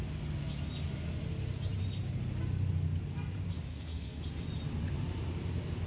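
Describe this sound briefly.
Steady low rumble of a motor vehicle engine running, from road traffic, over the faint hiss of bananas deep-frying in a wok of oil. Short high chirps come and go over it.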